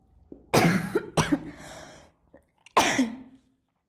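A woman coughing three times in quick, harsh bursts, the first two close together and the third about a second and a half later.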